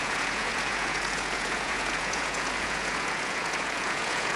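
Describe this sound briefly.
Large audience applauding.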